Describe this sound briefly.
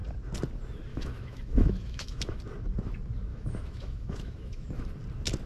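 Footsteps of a person walking along an outdoor trail, irregular steps throughout.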